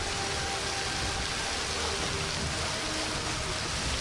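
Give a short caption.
Waterfall heard close up from behind the falling water: a loud, steady rush of water.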